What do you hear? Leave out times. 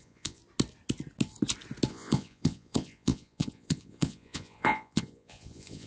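Metal pestle pounding green chillies and garlic in a metal mortar bowl.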